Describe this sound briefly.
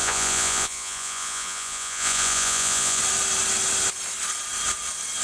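Sawmill bandsaw running steadily, alternating between idling and louder stretches of the blade cutting through durian wood.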